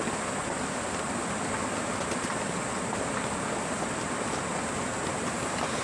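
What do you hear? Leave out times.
Steady rain falling on a tent, heard from inside, with faint scattered drop ticks.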